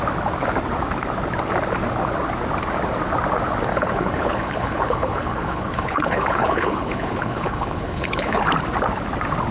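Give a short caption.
Kayak paddling: paddle blades dipping and water splashing and dripping.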